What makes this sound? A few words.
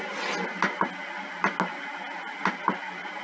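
computer mouse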